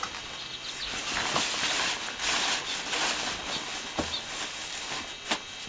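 Tent fabric of a folding camper trailer rustling as it is pushed and tucked down, loudest in the middle, with a few light knocks.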